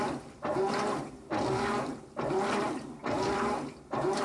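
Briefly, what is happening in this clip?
GE GTW465ASN1WW top-load washer agitating a wash load in soapy water.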